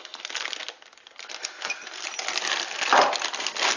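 Parcel packaging crinkling and rustling as it is unwrapped by hand, a dense run of small crackles, louder near the end.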